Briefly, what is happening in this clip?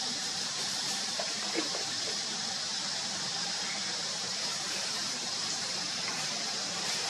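Steady high-pitched hiss of outdoor ambience.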